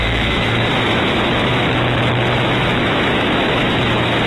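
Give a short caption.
A Hobbyzone Super Cub RC plane's electric motor and propeller running in flight, with wind rushing over a microphone mounted on the plane.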